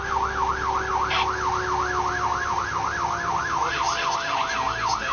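Fire engine's siren in a fast yelp, its pitch swinging up and down about four times a second, heard from inside the cab over the truck's engine. Underneath it, a steadier lower siren tone slowly falls in pitch.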